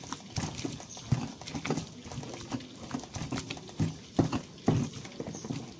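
Stone pestle (ulekan) grinding cooked chilli sambal in a stone cobek mortar: irregular knocks and scrapes of stone on stone through the wet paste, about two a second.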